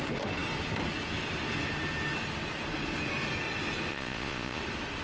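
CSX double-stack container freight train rolling past, a steady rumble of wheels on rail heard from inside a vehicle, with two sharp clicks about half a second and half a second in.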